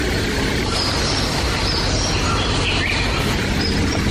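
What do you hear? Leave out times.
Forest ambience.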